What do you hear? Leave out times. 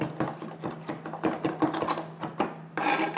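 Chef's knife chopping fresh coriander on a wooden board: a quick, irregular run of blade taps against the wood.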